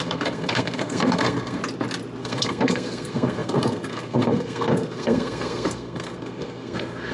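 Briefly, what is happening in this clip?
Plastic clicks and knocks from PVC sink drain pipe and slip-nut fittings being loosened and worked apart by hand, a dozen or so irregular taps.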